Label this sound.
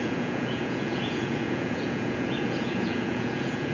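horse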